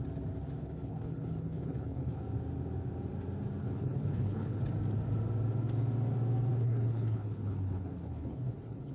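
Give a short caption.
A car driving on a road.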